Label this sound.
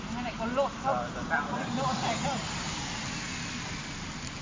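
voices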